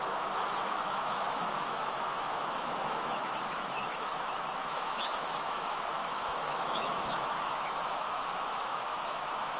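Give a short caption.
Outdoor ambience from a waterhole webcam: a steady background hiss with many short, high bird chirps and calls scattered through it.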